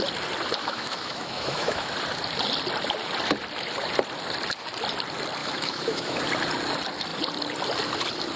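Kayak paddle strokes splashing and water washing along the hull of a 1999 Dagger Redline whitewater kayak, steady throughout, with a couple of sharp clicks around the middle.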